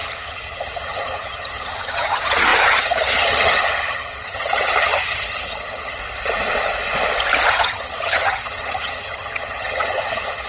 Baltic Sea, Nordstrand Dranske, Rügen - Tiny waves on sandy shore
late may, a calm sunny evening at a sandy shoreline, tiny waves rolling in, moving sand up and down, in and out
recorded with Olympus LS11, pluginpowered PUI-5024 mics, AB_50 stereo setup
Vorpommern-Rügen, Mecklenburg-Vorpommern, Deutschland, 30 May 2021, ~19:00